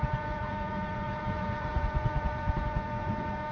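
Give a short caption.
Small two-stroke engine with a 52 mm single-ring piston and a Master Blaster muffler, running at a steady high pitch while under way, with wind rumble on the microphone.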